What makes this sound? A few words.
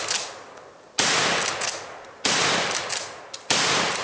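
shotgun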